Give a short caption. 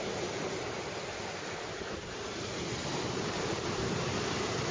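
Heavy storm surf breaking and washing up a beach, a continuous loud rush that swells and eases as the waves come in, with strong wind buffeting the microphone.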